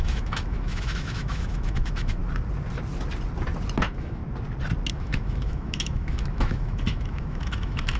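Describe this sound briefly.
Irregular light clicks and taps of small hard objects being handled, over a low steady hum.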